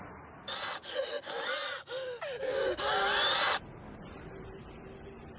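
A woman gasping and crying out in several loud, strained, choking bursts, cut off suddenly about three and a half seconds in. A low steady drone follows.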